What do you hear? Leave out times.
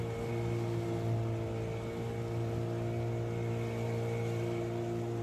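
Motorboat engine running under way at a steady pitch, with an even, unchanging hum.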